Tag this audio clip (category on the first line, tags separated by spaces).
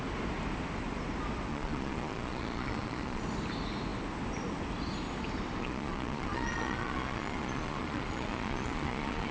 Soundscapes > Nature
data-to-sound sound-installation Dendrophone raspberry-pi modified-soundscape weather-data natural-soundscape alice-holt-forest phenological-recording soundscape artistic-intervention nature field-recording